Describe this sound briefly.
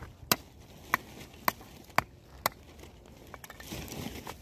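Firewood being broken up for the fire.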